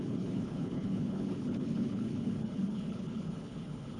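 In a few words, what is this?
car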